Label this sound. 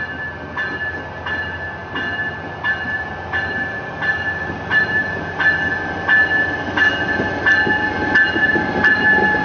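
bell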